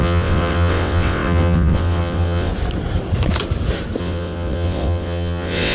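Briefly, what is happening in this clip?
SpeedSavage S11 electric scooter rolling over brick-paved streets.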